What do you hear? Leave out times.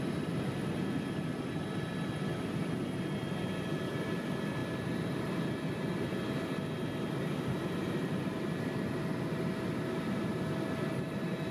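Helicopter in flight: a loud, steady engine and rotor noise with a thin steady whine at several pitches above it.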